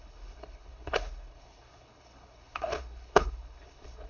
Sound effects > Objects / House appliances
PLASHndl-Blue Snowball Microphone Sandwich Box, Open, Close Nicholas Judy TDC
A sandwich box opening and closing.
Blue-brand, Blue-Snowball, close, foley, open, sandwich-box